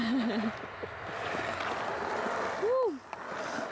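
Skateboard wheels rolling on a concrete bowl, an even rushing noise in the middle, with a short wavering voice at the start and a loud rising-and-falling vocal "ooh" about three seconds in.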